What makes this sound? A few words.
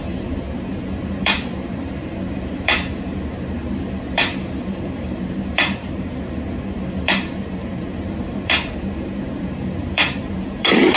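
metronome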